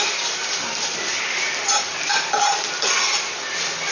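A steel spoon stirring browned sliced onions in a nonstick kadai, scraping and clicking irregularly against the pan, over a steady sizzle of the onions frying in a little oil.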